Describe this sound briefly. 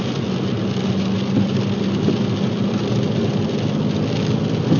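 Car driving on a wet road, heard from inside the cabin: a steady low engine and road hum with the hiss of tyres on wet tarmac.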